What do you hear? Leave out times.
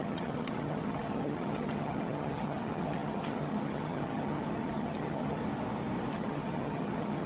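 Steady running noise of a W7 series Hokuriku Shinkansen heard inside the passenger car.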